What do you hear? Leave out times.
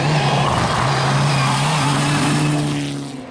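Rally cars, among them Mitsubishi Lancer Evolutions and a Peugeot 208 R5, passing one after another at full throttle, engines revving hard, the pitch climbing through each gear and dropping at each shift.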